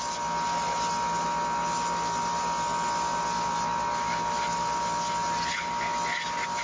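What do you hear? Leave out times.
Water hissing from a garden hose spray nozzle as it rinses a garden tractor's engine and metal frame.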